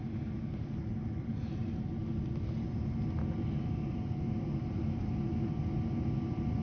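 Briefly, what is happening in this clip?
Steady cabin noise of a jet airliner in flight: an even low rumble of engines and rushing air.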